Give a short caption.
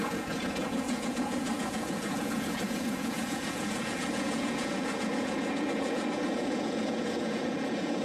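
Two LMS Black 5 4-6-0 steam locomotives, 45407 and 44871, double-heading and working hard: a fast, steady exhaust beat as they pass close by and draw away with their coaches.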